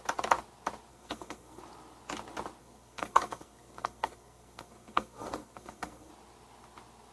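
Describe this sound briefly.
Computer keyboard typing.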